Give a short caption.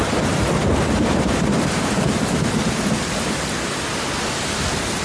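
Heavy rain falling steadily.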